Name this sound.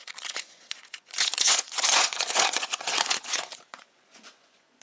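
foil wrapper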